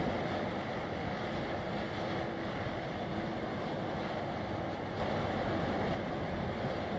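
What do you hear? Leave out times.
Strong wind buffeting the microphone over choppy, wind-driven harbour water.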